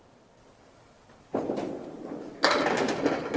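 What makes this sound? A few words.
bowling pins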